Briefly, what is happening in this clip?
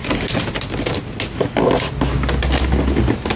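A sheet of 15 cm origami paper being folded and creased by hand on a table.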